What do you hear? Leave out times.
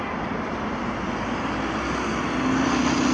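Jet engines of an Airbus A320-family airliner running on the runway, heard from a distance as a steady rushing noise.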